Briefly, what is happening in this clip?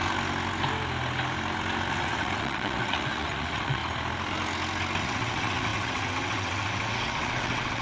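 Mahindra Yuvo 415 DI tractor's diesel engine working under heavy load as it drags a loaded trolley through soft sand and mud.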